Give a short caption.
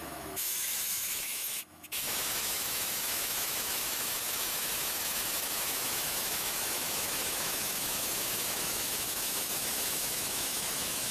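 Compressed air blasting from a long blow wand on a service truck's air hose.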